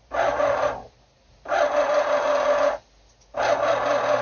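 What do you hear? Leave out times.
Excalibur Phantom Force chess computer's motorised magnet carriage whirring under the board as it moves pieces by itself.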